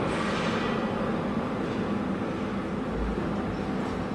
Soundscapes > Urban
Splott - Light Industrial Sounds Men Shouting Metal Clanging - Seawall Road
splott, wales, fieldrecording